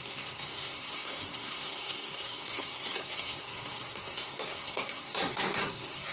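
Drained vermicelli sizzling as it drops from a stainless-steel colander into a hot pot, a spoon scraping it out of the colander. Near the end, a quick run of sharp clicks as the spoon knocks against the metal.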